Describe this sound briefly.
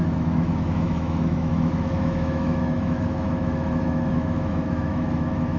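Oil press machine running steadily for sesame and rapeseed.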